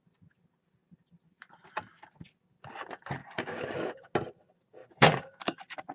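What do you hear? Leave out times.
Close handling noise on a webcam's microphone: irregular bursts of rustling, scraping and sharp clicks as the camera and its mount are moved and adjusted.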